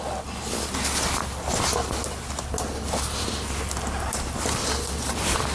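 Konig self-tensioning snow chain being pulled tight: scattered sharp clicks from the ratchet tensioner and the steel links, over faint handling noise.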